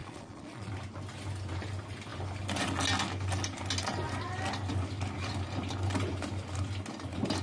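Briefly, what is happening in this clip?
Steady low hum under a metal spoon stirring white crackers soaking in water in a stainless steel pot.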